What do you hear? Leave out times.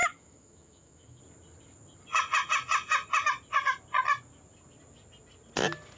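Gallinule (frango d'água) calling.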